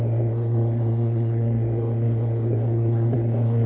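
Diamond DA42-VI's twin Austro AE300 turbo-diesel engines running at takeoff power during the takeoff roll, heard in the cockpit as a steady low drone.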